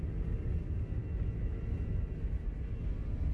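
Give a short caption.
Cabin noise of an Airbus A321 jetliner taxiing toward takeoff: a loud, steady low rumble of the jet engines and rolling wheels with a steady hum over it.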